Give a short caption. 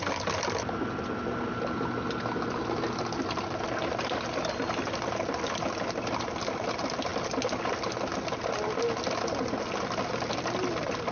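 Plastic bottles on a bottle sculpture's metal frame clattering and ticking rapidly without a break.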